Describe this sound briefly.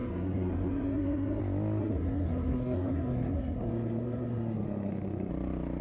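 Honda 4RT trials bike's four-stroke single-cylinder engine running at low, part throttle while ridden slowly over rough ground.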